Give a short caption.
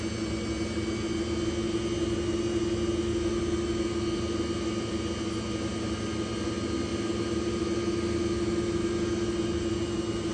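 Hardinge VMC-600 machining center's spindle running at its top step of 8,000 rpm, a steady machine hum with an even pitched tone that does not change.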